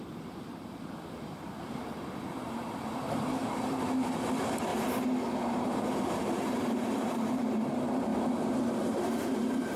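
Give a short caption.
ČD class 471 CityElefant double-deck electric unit running in past the platform: wheel and rail rumble swells to its loudest as the unit goes by, with a faint electric whine falling in pitch.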